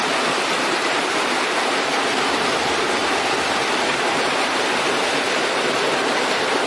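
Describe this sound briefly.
Heavy rain and strong wind in a storm: a steady, dense rushing hiss of rain pouring onto pavement.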